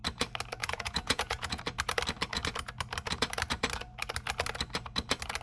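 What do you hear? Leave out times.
Fast, continuous typing on an IBM Model M keyboard: its buckling-spring keys clack in a dense stream, with a few short pauses.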